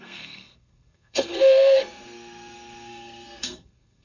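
Small electric motor whirring for a little over two seconds, loudest as it starts, then cutting off abruptly: the actuator of a DIY motorized chute blocker on a mower deck, driving the blocker across the discharge chute.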